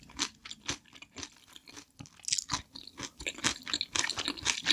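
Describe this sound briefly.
Close-miked chewing and crunching of fried dumplings and jjajang noodles, a steady run of crisp crunches and wet chewing.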